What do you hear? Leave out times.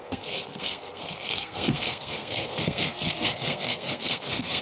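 Paint roller loaded with paint rolling back and forth along fibre-cement Hardie plank weatherboards.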